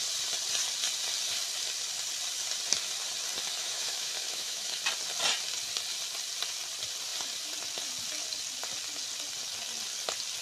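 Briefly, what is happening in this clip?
Tengra fish frying in hot oil in a kadai while being stirred with a spatula.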